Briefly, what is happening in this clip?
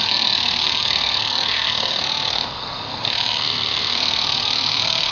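A bank of six GM Multec fuel injectors on a homemade bench cleaner, firing in pulse cycles and spraying cleaning fluid into graduated cylinders at about 43.5 psi.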